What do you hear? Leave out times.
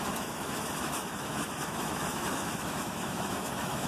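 John Deere 1170 combine harvester's diesel engine idling steadily.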